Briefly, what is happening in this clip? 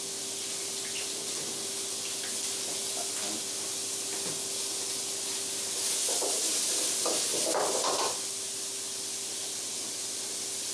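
Stir-frying at gas wok burners: a steady hiss with a constant hum underneath.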